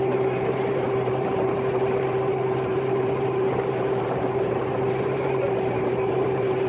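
Motorboat engine running steadily at a constant pitch, with a constant hum and a noisy wash of water and wind over it.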